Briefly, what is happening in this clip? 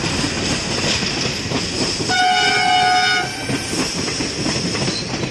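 WDM-3A diesel locomotive sounding its horn as it passes at speed.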